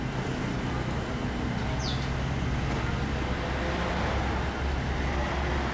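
Steady low rumble of background traffic. A short, high, falling chirp comes about two seconds in.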